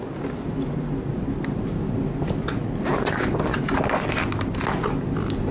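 Paper pages of a large hardcover art book being turned by hand: a few short rustles and crinkles in the second half, over a faint steady low hum.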